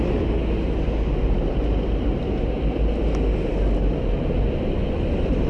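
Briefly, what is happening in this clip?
Steady low wind rumble on the microphone of a moving bicycle, mixed with the noise of motor traffic in a city street.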